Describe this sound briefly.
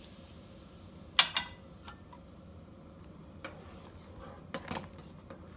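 A metal spoon and kitchenware clinking against an enamel saucepan while starch is stirred into boiling kissel: a few sharp clinks.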